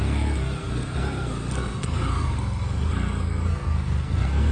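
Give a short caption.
Yamaha FZ's single-cylinder engine running loudly in low gear on a rocky dirt trail, its pitch rising and falling as the throttle is worked.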